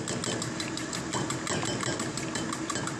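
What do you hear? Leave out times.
A fork or whisk rapidly beating eggs in a stainless steel bowl.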